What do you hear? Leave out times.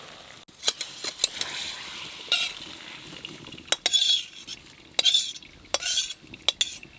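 Cut elephant foot yam stalks sizzling in a steaming wok while a metal spatula stirs them.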